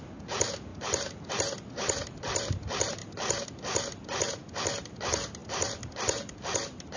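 Cyma CM.028U AK-pattern airsoft electric gun firing in semi-automatic, one sharp snapping shot at a time, about sixteen shots at an even pace of roughly two a second.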